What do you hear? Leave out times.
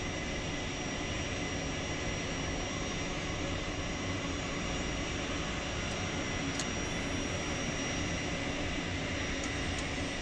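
Embraer Phenom 300E's Pratt & Whitney Canada PW535E turbofans heard from the cockpit: a steady jet whine and rumble with several held tones.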